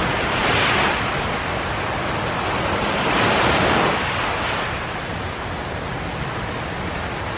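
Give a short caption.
Small waves breaking and washing up a gravelly beach.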